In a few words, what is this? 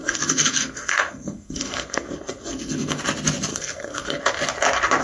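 toothbrush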